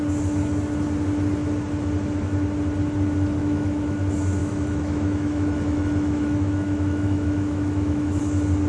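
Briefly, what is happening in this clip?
Ryko Pulse touchless car wash running, with a steady machine hum.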